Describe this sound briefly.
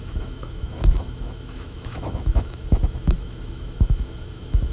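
Irregular light taps and knocks of handling noise on the microphone.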